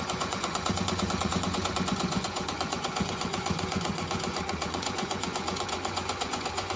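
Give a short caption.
Old domestic sewing machine running steadily at speed, stitching through layered cotton fabric: a rapid, even clatter of needle strokes over a steady motor hum.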